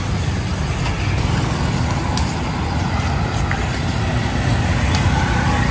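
Street traffic: cars and motorbikes passing on a city road, a steady rumble that grows louder a little past halfway.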